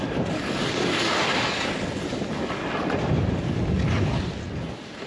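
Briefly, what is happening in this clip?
Skis scraping and carving across packed snow.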